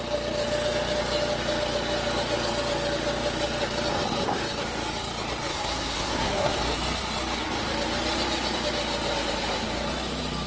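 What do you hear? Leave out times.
Walk-behind petrol lawnmower engine running steadily while the mower cuts grass.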